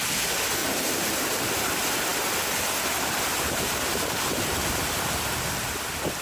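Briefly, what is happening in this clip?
Ocean surf breaking over and between rocky outcrops and washing into a cove.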